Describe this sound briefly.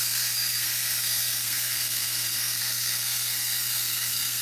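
Lego Technic gear train of about 200 plastic gears and chained differentials, driven by a Power Functions medium motor, running with a steady, smooth whir.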